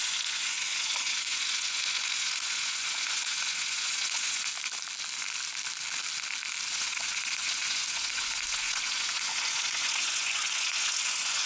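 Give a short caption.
Thin slices of fatty pork sizzling as they fry in an aluminium mess tin, with small clicks of the utensil against the tin as they are stirred.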